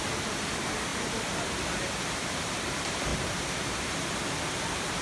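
Küp waterfall's falling water rushing: a steady, even roar of noise.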